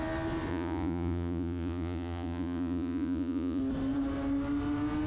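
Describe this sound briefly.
Sport motorcycle engine held at high revs while riding at speed, one steady high note that drifts slowly up and down with the throttle, over heavy wind rush.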